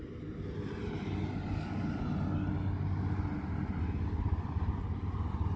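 Steady drone of a moving car: engine hum with tyre and wind noise. It grows a little louder over the first two seconds, then holds steady.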